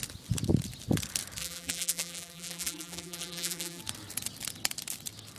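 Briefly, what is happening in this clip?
Wood fire in burning pallets crackling and popping.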